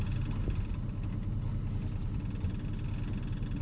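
A sailboat's auxiliary engine idling steadily while the boat is tied up in its slip, ready to leave the dock.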